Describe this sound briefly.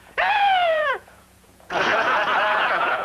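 Men shouting and laughing.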